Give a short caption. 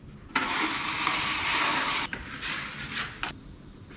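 Trowel scraping and spreading a cement-based mix across a wall in repeated irregular strokes, each a rasping scrape.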